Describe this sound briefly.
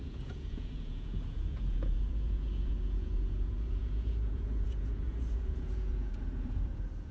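Car driving slowly, heard from inside the cabin: a steady low road rumble under an engine hum whose pitch drifts up and down as the car speeds up and slows.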